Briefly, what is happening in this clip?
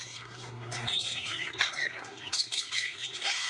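Budgerigars chattering and warbling without a break: a dense stream of short chirps and squawks mixed with a few gliding whistles.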